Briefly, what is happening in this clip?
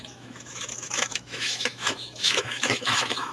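Small scissors snipping into 12x12 cardstock along its score lines to cut the box's interior flaps. Two runs of short crisp cuts.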